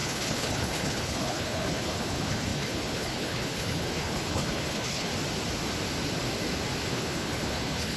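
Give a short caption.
Mountain stream rushing over boulders in white-water rapids and small cascades, a steady, unbroken rush of water.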